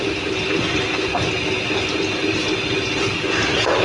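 Onion pakoras deep-frying in hot oil in an aluminium wok, a steady sizzle. Two light knocks cut through it, one about one and a half seconds in and a louder one near the end.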